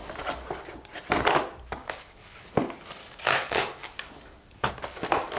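Small cardboard box being handled and opened by hand: irregular rustling and scraping of cardboard with crinkling packaging, broken by a few sharp taps.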